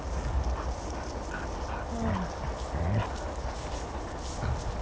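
A dog making two short, low vocal sounds, one falling and one rising in pitch, about two and three seconds in, over a steady low rumble.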